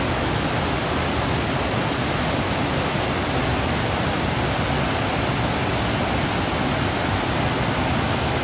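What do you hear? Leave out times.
Mountain stream rushing and cascading white over bedrock ledges in small falls and rapids: a loud, steady rush of water.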